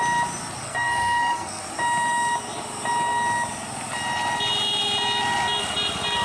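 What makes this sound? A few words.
crossing beeper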